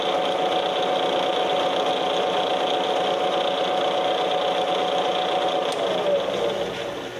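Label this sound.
milling machine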